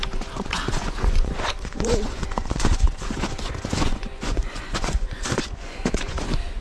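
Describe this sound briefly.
Footsteps crunching and scuffing in snow as a hiker climbs a steep slope, in an uneven rhythm of steps, with a low rumble underneath.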